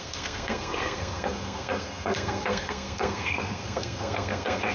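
Steel spoon clicking and tapping against a steel tin while pressing chopped almonds and cashews down into soft milk powder burfi: about a dozen irregular sharp ticks, the loudest near the end.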